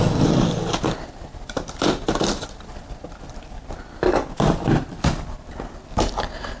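Box cutter slicing through the taped seam of a cardboard box for about a second and a half, then a handful of scattered cardboard knocks and rustles as the flaps are lifted open.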